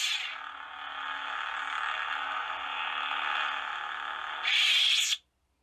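XenoPixel V3 lightsaber sound font playing through the hilt's speaker: a loud ignition burst, a steady electric hum, then the retraction sound about four and a half seconds in, cutting off sharply.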